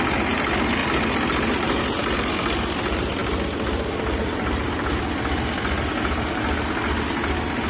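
TAFE 5450 Maha Mahan tractor's diesel engine running steadily, a low, even throb.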